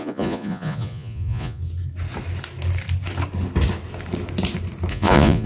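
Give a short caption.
Hands crumpling and kneading toilet paper into a firm, putty-like slime: irregular crinkling of the paper with soft sticky clicks and squelches.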